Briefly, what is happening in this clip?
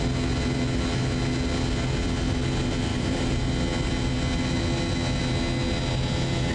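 A Boeing 717's rear-mounted Rolls-Royce BR715 turbofan at takeoff thrust, heard from inside the cabin right beside the engine: a steady loud roar with a held high whine.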